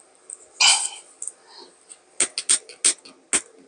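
Fingers picking at the sealed tab of a cardboard box: a brief scrape about half a second in, then four sharp clicks in quick succession near the end as the flap is pried.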